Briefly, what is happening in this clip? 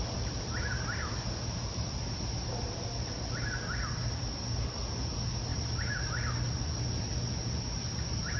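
A nightjar.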